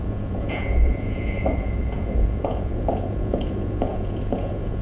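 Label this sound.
footsteps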